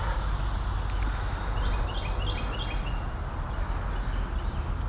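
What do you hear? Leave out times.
Insects droning steadily in a thin, high-pitched tone.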